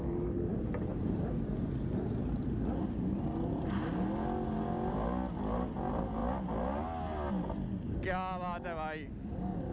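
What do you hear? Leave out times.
Motorcycle engine revved hard during a burnout, its pitch rising and falling again and again.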